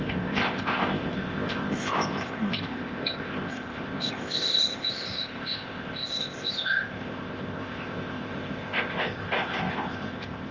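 Tracked excavator's diesel engine running steadily, with high metallic squeals for a few seconds near the middle.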